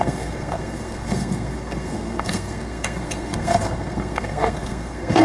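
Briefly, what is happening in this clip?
Hands kneading a firm semolina-and-flour dough in a glass mixing bowl.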